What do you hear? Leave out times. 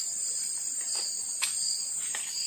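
Steady, high-pitched chorus of insects in the forest.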